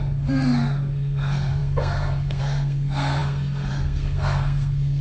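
A person gasping and panting hard, quick heavy breaths about one and a half a second, over a steady low hum.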